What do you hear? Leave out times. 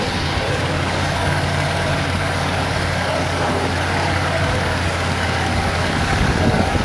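Pickup truck and farm tractor engines idling steadily.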